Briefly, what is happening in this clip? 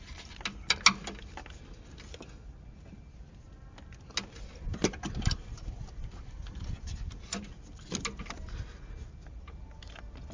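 Metal clicks and clinks of a ratchet wrench and socket extension, in short runs with pauses, as a new spark plug is given its final tightening by hand.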